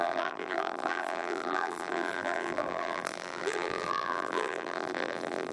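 Many voices shouting and yelling over one another in a large hall: a fight crowd and cornermen calling out.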